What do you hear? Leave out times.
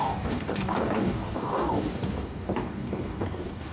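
Bicycles rolling across a wooden-plank footbridge.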